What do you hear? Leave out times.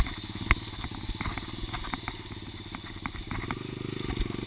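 Dirt bike engine running under way on a rough trail, its revs rising and falling as the rider works the throttle.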